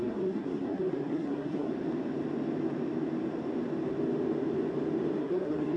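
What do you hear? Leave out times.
Boeing 737-300 cabin noise while taxiing.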